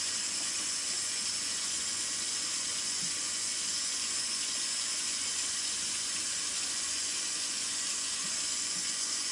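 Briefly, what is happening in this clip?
Kitchen tap running in a steady stream.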